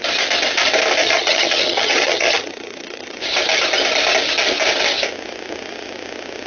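Lego Technic robot dog walking: its small motor, taken from a Tomy Aero Spider, drives the plastic gear train and legs with a dense, rapid clatter. It runs twice, for about two seconds each time, with a short pause between.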